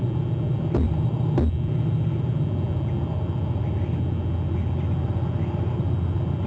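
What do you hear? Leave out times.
Steady low rumble throughout.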